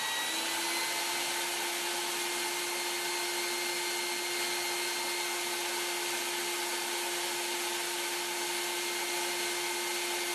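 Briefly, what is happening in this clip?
Shop vac running steadily, its hose held to a Lego four-cylinder piston engine to drive it: a loud rush of air with a steady whine.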